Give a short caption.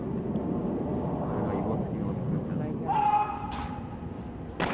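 Military parade ground.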